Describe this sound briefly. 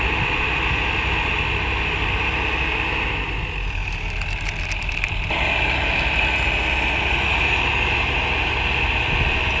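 Komatsu PC hydraulic excavator's diesel engine running steadily.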